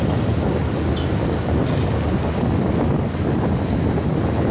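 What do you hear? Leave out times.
Steady wind rush buffeting the microphone of a motorcycle riding at road speed, with engine and road noise underneath.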